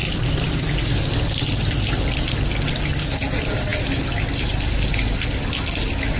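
Water running from an open tap and splashing into a tiled trough; the splashing stops suddenly about a second before the end, leaving a faint low hum.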